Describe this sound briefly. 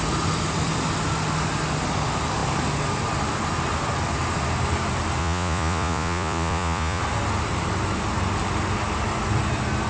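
Steady low engine hum mixed with outdoor road-traffic noise.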